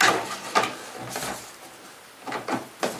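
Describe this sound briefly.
Hard plastic knocks and clicks as the twin-duct rear adapter with its corrugated hoses is pushed onto the back of a portable air conditioner and handled on a wooden bench. The knocks are irregular, a handful of them sharper, with rustling of the plastic hose between them.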